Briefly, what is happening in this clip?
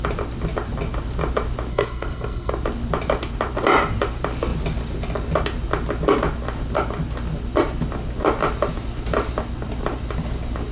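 Hand screwdriver driving a half-inch #6 stainless steel screw through a metal mailbox number tag into a soft pine hive body: irregular small clicks and creaks as the screw turns.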